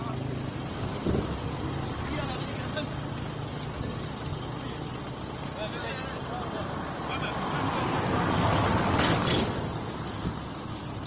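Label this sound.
voices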